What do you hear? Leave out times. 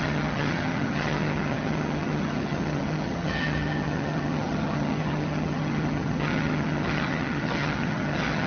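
Crusher on a PE film washing line running while fed waste plastic film: a loud, steady mechanical din with a constant low hum and intermittent clattering.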